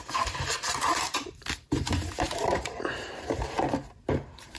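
Hands handling a cardboard trading-card hobby box and drawing out a wrapped pack: irregular rustling and scraping with a few light taps, the sharpest about two and a half seconds in.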